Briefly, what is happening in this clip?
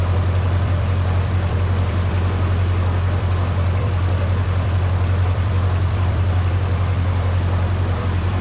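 Small antique tractor's engine running steadily at low speed as it drives along, heard close up from the front of the tractor.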